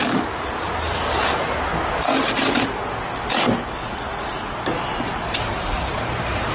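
Cardboard box being handled and opened, the cardboard rubbing and scraping: one scrape at the start, a quick cluster of scrapes about two seconds in, and a single short scrape just under three and a half seconds in.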